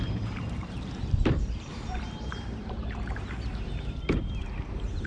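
Canoe paddling in an aluminum canoe: wooden paddle strokes in the water over a steady low rumble, with two sharp knocks about a second and a half and four seconds in.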